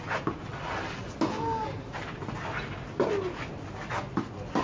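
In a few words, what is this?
tennis ball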